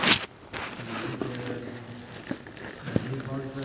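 A man speaking haltingly with pauses, after a short, loud rustling burst at the very start.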